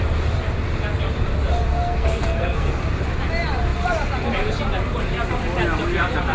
集英里, Zhongshan Dist. - Walking through the market
Walking through the market, Traffic Sound, Binaural recordings, Zoom H4n+ Soundman OKM II